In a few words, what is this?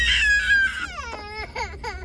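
child crying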